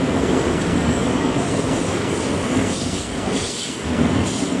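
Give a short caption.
ICE high-speed electric train approaching and running past at close range.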